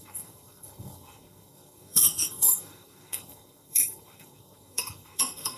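A metal ladle and spoon clink against a ceramic bowl and each other as a boiled egg is lowered into liquid dye. The clinks are sharp and separate: two loud ones about two seconds in, then lighter scattered ones, bunched near the end.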